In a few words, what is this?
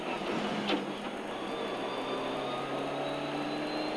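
car engine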